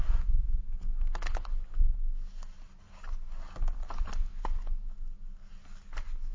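Paper and packaging being handled on a table: rustling and crinkling with scattered light clicks and low bumps, loudest about a third of half a second in and again about one and a half seconds in.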